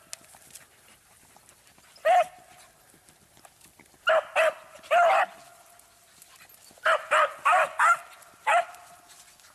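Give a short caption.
Pack of beagles barking and yipping in quick strings of barks, bout after bout, with short pauses.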